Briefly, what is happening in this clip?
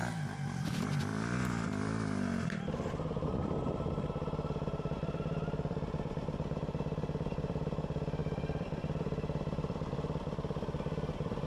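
Dirt bike engines.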